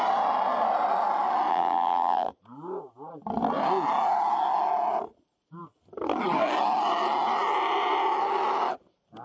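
Caught hog squealing in three long, harsh screams of a couple of seconds each, with short rising-and-falling grunting squeals in the gaps between them: the distress squeal of a hog pinned down by catch dogs and a man.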